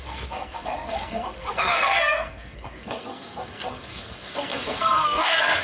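Chickens calling: two short calls, one about one and a half seconds in and one near the end.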